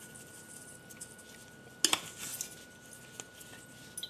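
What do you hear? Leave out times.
Plastic-gloved hand squishing and kneading a thick, sticky oat-and-bean sausage mixture in a stainless steel bowl, with a few sharp knocks of the hand and bowl against metal.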